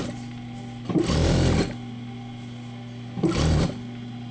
Owner operating the old sewing machine. 老闆使用老式裁縫機
West Central District, Tainan City, Taiwan, 23 March 2014, ~16:00